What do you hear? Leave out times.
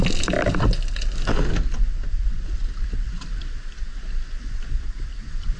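Underwater sound through a spearfishing camera: dense crackling and knocking over rushing, bubbling water, loudest while a speared fish is being handled.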